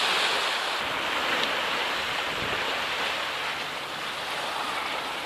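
Steady wash of sea surf.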